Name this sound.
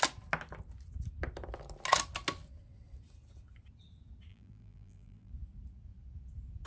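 rifle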